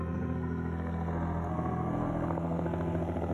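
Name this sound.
truck engine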